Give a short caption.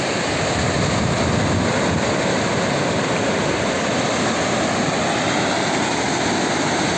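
Ocean surf on a sandy beach: a steady rush of small breaking waves and water washing up over the flat wet sand.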